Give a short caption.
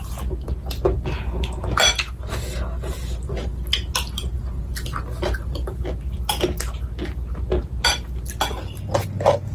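Chewing and crunching of chatpate, a crunchy spiced puffed-rice snack, with spoons clicking and scraping on plates: many short, sharp clicks throughout.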